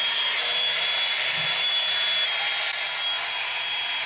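Oval hot-air brush (blow-dryer brush) running on its fan, a steady rush of air with a thin, high motor whine, worked through the hair.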